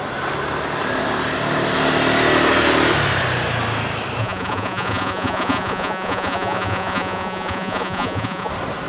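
A motor vehicle drives past on the street: its engine and tyre noise swell to a peak about two and a half seconds in and then fade away, over a steady background street hum.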